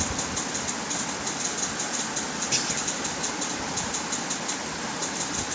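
Pencil scratching on paper in short, irregular strokes, over a steady background hum.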